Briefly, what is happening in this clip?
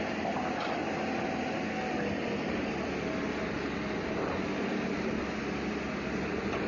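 Tata Hitachi crawler excavator's diesel engine running steadily under hydraulic load as the arm and bucket dig.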